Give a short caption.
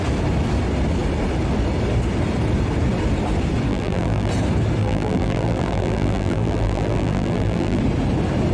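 Loaded roll-on roll-off freight train of flat wagons carrying lorries rolling past close by, its wheels and wagons clattering steadily.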